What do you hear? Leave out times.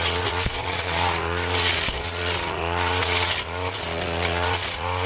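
Backpack brush cutter's small engine running hard.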